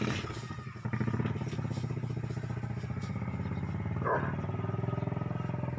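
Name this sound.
dog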